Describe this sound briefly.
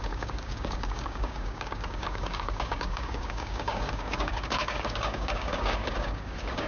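Thin titanium stove pipe sheet being rolled into a tube by gloved hands on a plywood surface: irregular metallic ticks, crinkling and scraping.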